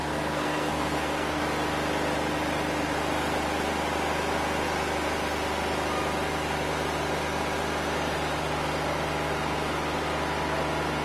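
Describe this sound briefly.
Wood-Mizer LT50 Wide portable sawmill running, its engine giving a steady, even drone.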